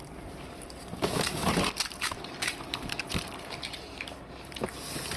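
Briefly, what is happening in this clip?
Crisp, hollow fuchka (pani puri) shells being cracked open with the fingers and crunched while eating, close to the microphone. There are many sharp crackles.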